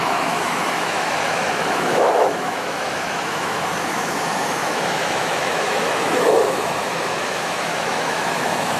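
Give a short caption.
Pressure washer spraying a vinyl wall through an extension wand: a steady hiss of high-pressure water.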